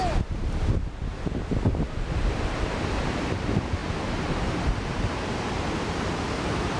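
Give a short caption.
Steady rush of river water spilling over a low weir, with wind buffeting the microphone.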